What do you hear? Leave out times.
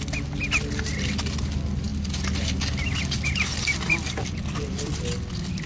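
Muscovy ducklings and a hen foraging in dry leaves: scattered rustling and pecking clicks.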